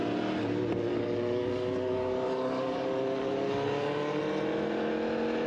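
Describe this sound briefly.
Yamaha MT-10's crossplane inline-four engine under way, its revs rising and falling again and again as the bike accelerates and shifts through the gears.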